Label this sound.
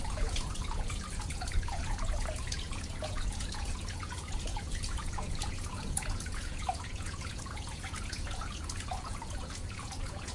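water trickle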